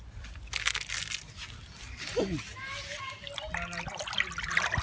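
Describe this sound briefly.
Hands swishing and sloshing water in a plastic tub, mixing in just-added gelling powder while it is still liquid.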